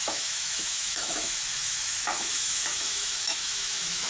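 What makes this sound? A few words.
frying food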